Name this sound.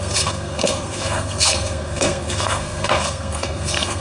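spoon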